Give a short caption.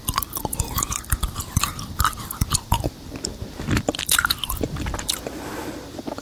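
Close-miked chewing of Hadir dried jujube sweets, a sticky, chewy texture, with many sharp wet clicks of the mouth.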